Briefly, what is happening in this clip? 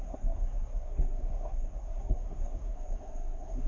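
Underwater sound of a garden pond picked up by a submerged camera: a muffled low rumble with a steady hum and scattered small clicks.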